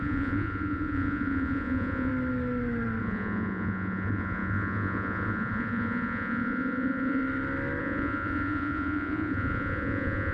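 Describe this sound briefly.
Radical race car's engine heard from the cockpit at speed on track.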